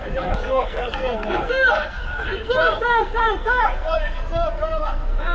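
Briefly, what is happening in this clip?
Footballers shouting and calling to one another across a pitch during a training match, several voices overlapping.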